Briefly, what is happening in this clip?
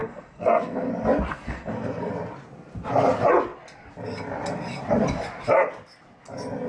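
Standard poodles barking and growling as they play-fight, in a string of short, irregular bursts.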